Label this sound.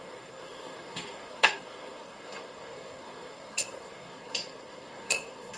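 clicks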